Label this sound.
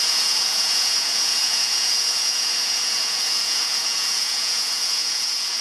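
aircraft engine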